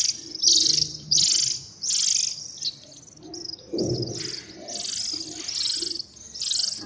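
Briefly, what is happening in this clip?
Nestling songbirds begging for food with rapid, high-pitched chirps as they are hand-fed from a syringe. The chirps come in quick runs broken by short pauses.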